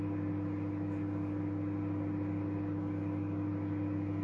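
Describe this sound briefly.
Microwave oven running, a steady even hum with no breaks.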